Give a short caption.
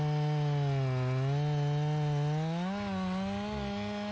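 Two-stroke chainsaw cutting wood.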